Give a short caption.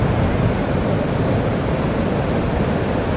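Jet engine roar of a six-ship formation of USAF Thunderbirds F-16 Fighting Falcons.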